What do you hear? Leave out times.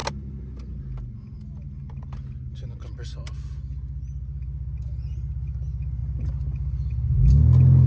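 Nissan Stagea wagon's engine revved over and over.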